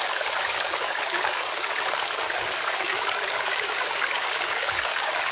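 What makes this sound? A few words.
stream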